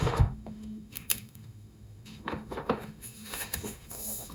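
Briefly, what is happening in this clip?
Hands handling a hardcover notebook on crumpled kraft paper: scattered rustles and light knocks.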